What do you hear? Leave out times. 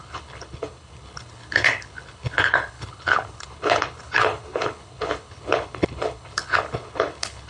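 Close-up chewing and crunching of a white Bablu-brand slate pencil. Light, scattered crunches come first.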